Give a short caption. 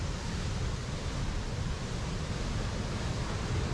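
Waterfall on the Amnicon River rushing steadily.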